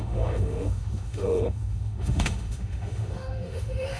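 Steady low rumble of a moving vehicle heard from inside the cabin, with a man's voice making two short sounds early on and a sharp click about midway.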